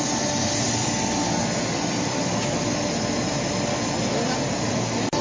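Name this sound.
machinery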